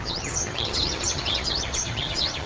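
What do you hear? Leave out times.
A flock of small birds, gelatik (Java sparrows), chirping in quick overlapping calls.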